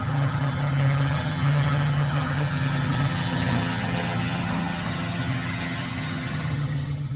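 Engine of a Mitsubishi L300 pickup running as it drives past close by. Its pitch drops about halfway through as it goes by, and then it fades away.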